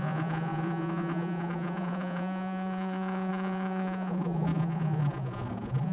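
Rally car engine heard from inside the cabin. The revs drop right at the start, hold steady for about four seconds, then fall away with a short rise in revs about five and a half seconds in.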